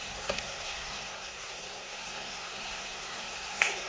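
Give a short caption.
Water spraying from sprinkler heads inside a wood-gas scrubber tank made from a well pressure tank, a steady hiss of spray with water pattering on the tank walls.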